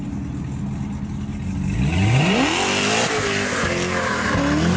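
Car engine running at low revs, then revving sharply upward about two seconds in and swinging up and down in pitch as the car accelerates hard, through a loud aftermarket exhaust.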